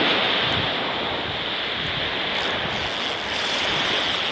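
Small surf washing up a sandy beach, with wind on the microphone: a steady rushing noise.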